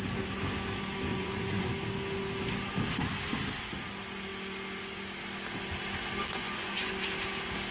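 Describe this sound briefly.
Mercedes Econic refuse truck with a Geesink Norba MF300 body, its hydraulics running with a steady whine and the bin lifters clanking.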